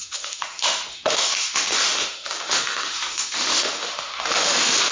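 Gift wrapping being torn open and crumpled: a run of crackling rips, heaviest about a second in and again near the end.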